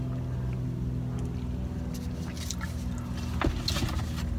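Steady low hum of a car engine idling, heard from inside the cabin. A couple of sharp clicks come about two-thirds of the way in, and a brief rustle follows near the end.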